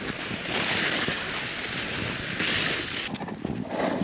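Boots crunching and scuffing through snow as hikers walk, with two longer bursts of hiss in the first three seconds, then irregular short crunches.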